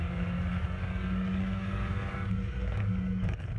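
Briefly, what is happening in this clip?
Onboard sound of a Mazda MX-5 race car's four-cylinder engine running hard at high revs on track. Its pitch falls and climbs back several times.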